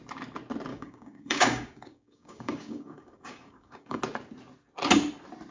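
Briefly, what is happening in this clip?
A cardboard box being handled and opened by hand: irregular scrapes, rustles and light clicks of cardboard sliding and flaps moving.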